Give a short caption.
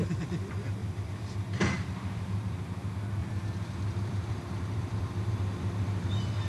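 Heavy open-pit mining machinery's diesel engines running with a steady low drone, with a few sharp knocks.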